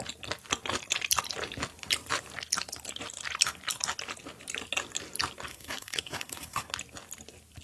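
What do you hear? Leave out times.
Close-miked chewing of raw sturgeon sashimi: wet, squishy mouth sounds made of many quick, irregular clicks and smacks.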